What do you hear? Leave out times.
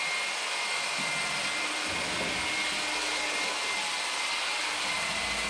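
Vacuum cleaner running steadily: a rushing hiss of air with a steady high whine from its motor, with no change in speed.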